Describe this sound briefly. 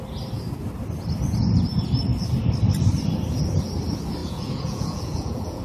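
Outdoor ambience: a low, uneven rumble with birds chirping faintly above it.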